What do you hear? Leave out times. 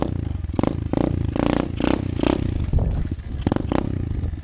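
SSR 125 pit bike's small single-cylinder four-stroke engine running while being warmed up, revving up and easing off early on.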